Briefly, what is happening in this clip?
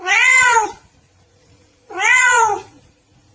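Domestic cat meowing repeatedly. First come a few shorter, falling meows over a steady background hiss.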